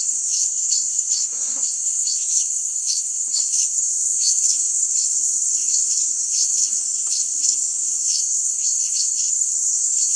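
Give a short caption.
Insects keeping up a steady high-pitched drone in the bush.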